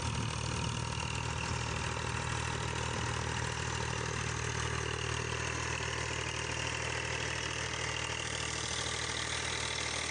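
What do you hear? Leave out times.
Eicher tractor's diesel engine running steadily as the tractor works through deep paddy-field mud with a rotavator.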